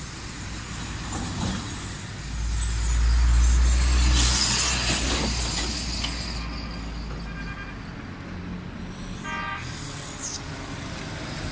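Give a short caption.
Road traffic going by.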